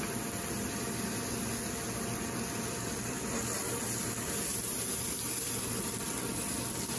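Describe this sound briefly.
Steady rushing noise of a commercial kitchen range, from the ventilation and the open gas burners, with diced onion frying in oil in a small aluminium pan.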